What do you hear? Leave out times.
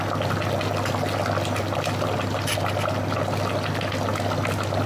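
Goat-trotter paya broth boiling hard in an opened pressure cooker pot, bubbling and crackling steadily.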